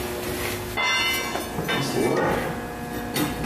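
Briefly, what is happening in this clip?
Metal tools clinking and knocking as a socket and breaker bar are fitted onto a front axle hub nut.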